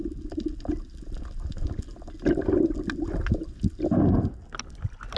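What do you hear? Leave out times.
Underwater sound picked up by a camera in its waterproof housing as a diver swims: irregular sloshing and bubbling of water moving past, with sudden louder swirls.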